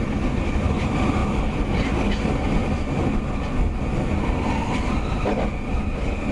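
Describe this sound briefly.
Kita-Osaka Kyuko 9000 series subway train, with permanent-magnet synchronous motors and a VVVF inverter, running through a tunnel, heard from inside the car. It is a steady wheel-and-rail running noise with the car's air conditioning loud over it.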